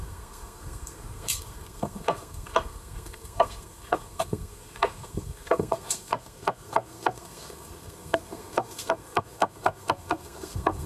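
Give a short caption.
Kitchen knife slicing button mushrooms on a wooden cutting board.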